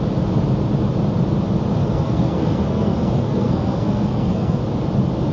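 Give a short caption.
Cabin noise inside a BMW i3 at highway speed: a steady low rumble of road and tyre noise with wind, held through a full-throttle run to about 115 km/h.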